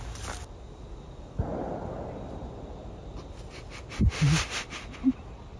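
A single sharp bang about four seconds in, much louder than anything else, followed by a short laugh.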